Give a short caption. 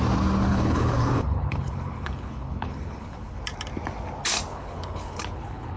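A car passing on the road.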